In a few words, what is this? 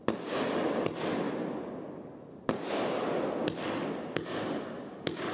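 firework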